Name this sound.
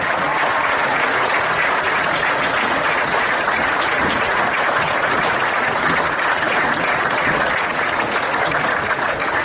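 crowd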